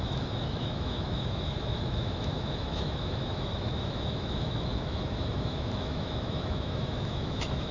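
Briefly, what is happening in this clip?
Crickets chirping in a steady, pulsing chorus.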